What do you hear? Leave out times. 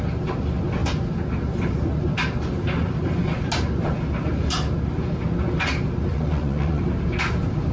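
Front-loading washing machine running a wash cycle.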